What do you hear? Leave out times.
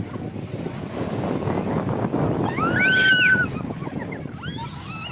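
Small waves washing on the shore and feet splashing through shallow water, with wind on the microphone.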